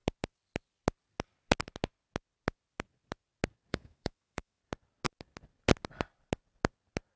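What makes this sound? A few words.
footsteps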